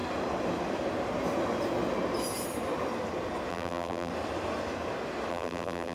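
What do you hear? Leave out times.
Freight train diesel locomotive sounding its horn for a grade crossing.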